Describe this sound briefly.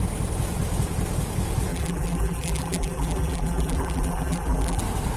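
Engine of the small passenger boat Strizh-7 running steadily under way, with water rushing along the hull.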